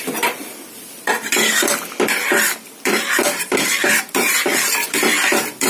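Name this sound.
spoon stirring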